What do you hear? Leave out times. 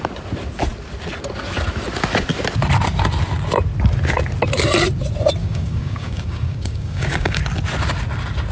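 Clicks, rustles and small clinks of a backpacking cook kit being unpacked by hand: a plastic cap pulled off a nested pot, a stove pouch opened and a small folding gas stove's metal arms unfolded.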